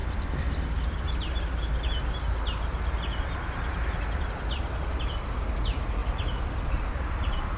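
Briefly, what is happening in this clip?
Insects, crickets or similar, keep up a steady high trill.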